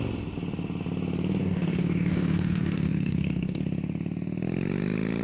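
Motorcycle engine revving with a pulsing beat: it climbs in pitch and loudness, eases back, then rises again near the end. A sharp crack comes at the very start.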